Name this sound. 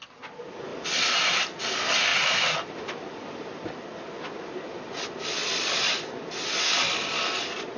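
wood lathe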